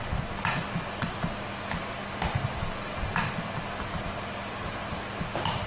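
Computer mouse and keyboard clicking: a handful of sharp, irregularly spaced clicks over a faint steady hum, as a desktop computer is worked.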